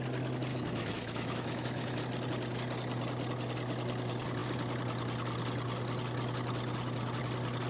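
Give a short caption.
A vehicle engine running steadily at one speed, close to the microphone.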